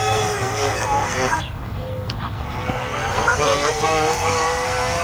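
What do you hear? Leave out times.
Navac NEF6LM battery-powered flaring tool's electric motor running a flare cycle on 3/8-inch copper tube, a whine whose pitch wavers and bends.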